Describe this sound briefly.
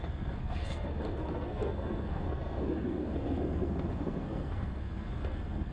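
Alishan Forest Railway train running along narrow-gauge track, a steady rumble with light wheel clatter over the rails.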